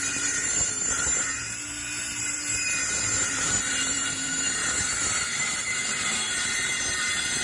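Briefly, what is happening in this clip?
DeWalt cordless circular saw running steadily, its blade cutting through a sheet of plywood with a continuous high-pitched whine.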